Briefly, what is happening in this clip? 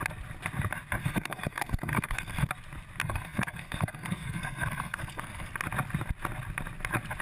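Mountain bike ridden fast over a bumpy dirt singletrack, heard from a camera on the rider: a continuous rush of wind on the microphone with constant irregular rattling and knocking from the bike over the bumps.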